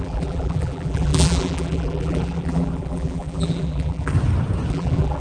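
A football struck hard once, about a second in, as a single sharp thud, with a few lighter knocks and a steady low rumble of players and the pitch around it.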